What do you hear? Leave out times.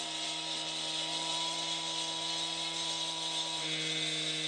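Gas-powered cut-off saw with a 14-inch diamond blade, wet-cutting a relief joint into a freshly poured concrete slab.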